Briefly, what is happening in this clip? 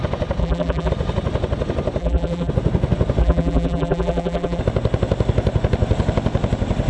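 CH-47 Chinook tandem-rotor helicopter running close by: a steady, rapid rotor beat under turbine noise.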